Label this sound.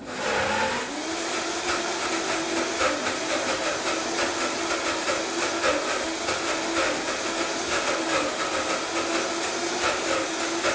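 blender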